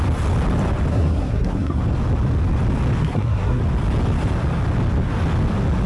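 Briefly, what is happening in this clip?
Steady, loud rumble of road and wind noise from a car driving along a highway.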